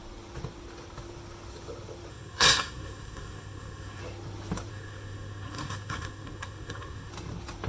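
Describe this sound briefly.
Plastic housing of a Nescafé Dolce Gusto coffee machine being pried apart with a screwdriver and handled on a wooden bench: scattered clicks and knocks.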